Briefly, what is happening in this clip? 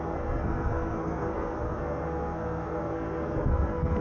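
Steady background hum, with a few faint crackles and soft handling sounds as crispy fried chicken is pulled apart by hand and eaten.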